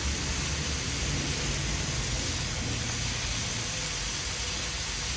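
Calf liver and sliced onions sizzling on a hot Blackstone flat-top griddle, a steady hiss.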